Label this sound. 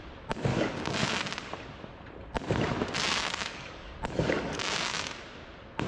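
firework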